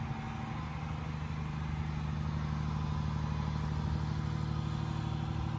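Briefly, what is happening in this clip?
LiuGong 950E crawler excavator's diesel engine running.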